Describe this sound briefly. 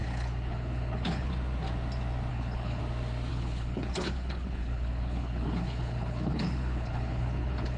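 Tatsuo JP80-8 excavator's diesel engine running steadily as it digs soil, with a few sharp clanks as the arm and bucket work.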